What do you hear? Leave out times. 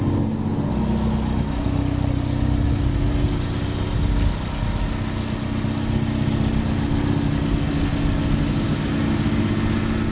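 Ford Focus ST's turbocharged engine idling steadily.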